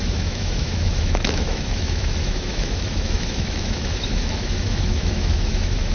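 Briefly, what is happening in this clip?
Steady low rumble of road traffic, with an even hiss above it.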